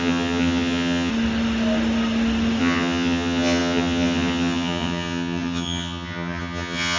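A machine's steady hum with a low tone, which stops a little over four and a half seconds in, its pitch sagging as it dies away; a short click follows about a second later.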